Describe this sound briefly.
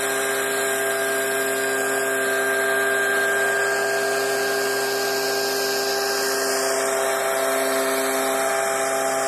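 Small engine of a motorized tea-plucking machine running steadily at high speed and constant pitch, shearing tea shoots and blowing them into its cloth collecting bag.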